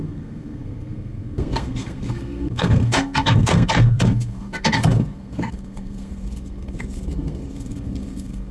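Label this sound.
welder and wrench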